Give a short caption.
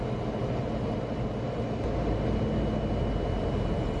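Cirrus SR20's freshly overhauled 200-horsepower six-cylinder engine and propeller droning steadily, heard from inside the cabin during the landing.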